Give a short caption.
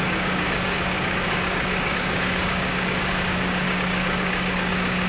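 Loud, steady machinery drone with a strong constant low hum, from engines idling on the airport ramp.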